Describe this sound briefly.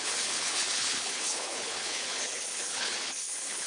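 Freight train of covered hopper cars rolling steadily past close by: the steel wheels keep up a continuous loud rumble and clatter on the rails.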